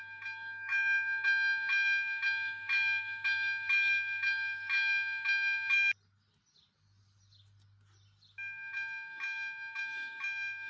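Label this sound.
crossing bell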